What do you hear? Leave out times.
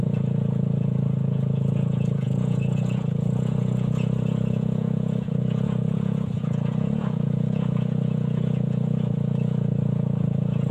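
Suzuki Satria FU 150cc single-cylinder four-stroke motorcycle engine driving a homemade buggy at a steady speed, with rattles and clicks from the frame.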